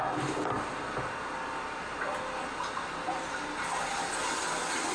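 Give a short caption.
A high-pressure drain jetter with a turbo drill nozzle is running down a squat toilet's drain to clear a blockage. It makes a steady rush of water and pump noise.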